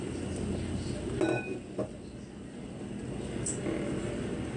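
Kitchenware clinks once, sharply and with a brief ring, about a second in, followed by a softer knock, over a steady low hum.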